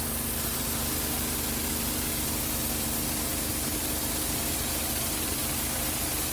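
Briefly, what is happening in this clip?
The PWP 500 pressure washer's gas engine runs steadily at constant speed, driving its 15 gpm pump, with a strong hiss from the surface cleaner's water jets on concrete.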